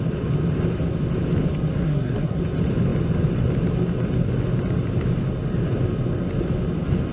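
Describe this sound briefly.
Steady low drone of engine and tyre noise from a vehicle driving along a snow-covered highway.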